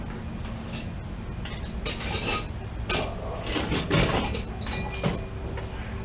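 A few scattered light clinks and knocks, the loudest about three and a half seconds in, over a faint steady hum.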